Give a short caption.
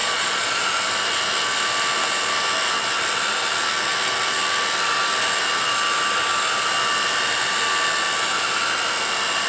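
Small handheld hair dryer running steadily, its fan whirring and blowing air to dry a fresh coat of Mod Podge glue.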